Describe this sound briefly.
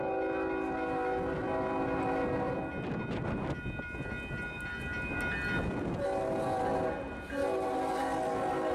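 Union Pacific freight locomotive's multi-tone air horn sounding for a grade crossing.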